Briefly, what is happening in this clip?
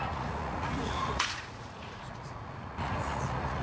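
A baseball bat striking pitched balls.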